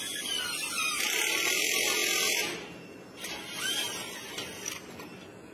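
Cordless power tool with a geared clamp head running for about a second and a half, turning a threaded sleeve coupler onto steel rebar, then stopping. A few light clicks follow as the tool is handled.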